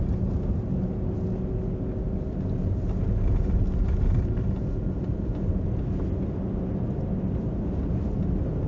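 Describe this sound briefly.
Cabin sound of a Volkswagen Atlas SUV driving along a snow-covered road: a steady engine drone with tyre and road noise.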